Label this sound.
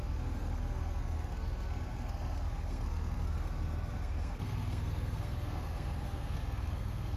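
boat engine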